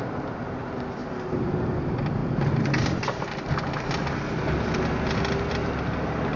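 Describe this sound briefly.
Car engine and road noise heard from inside the cabin of a moving car: a steady low rumble.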